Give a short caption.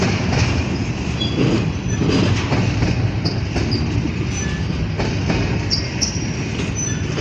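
Double-stack intermodal well cars loaded with shipping containers rolling past: a steady rumble of steel wheels on rail, with clatter and brief high wheel squeals scattered throughout.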